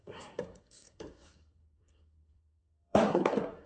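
Gloved hands working a part loose in a fuel-injected scooter engine bay: soft handling noises, then a sudden loud thunk-like burst a little after three seconds in that dies away within a second.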